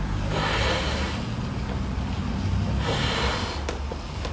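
A person inflating a large latex balloon by mouth: two sharp breaths drawn in through the nose, each followed by a long, quieter blow into the balloon.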